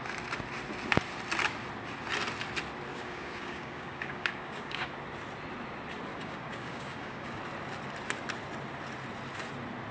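Thin plastic masking sheet crinkling and masking tape being peeled back by hand from a freshly painted car's front end, in short irregular crackles. A faint steady hum runs underneath.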